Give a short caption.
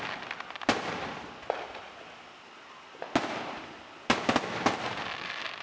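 Aerial firework shells bursting in quick, irregular succession.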